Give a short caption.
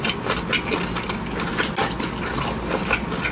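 A person chewing and biting food close to the microphone, with wet mouth sounds and many small sharp clicks scattered throughout, over a faint steady room hum.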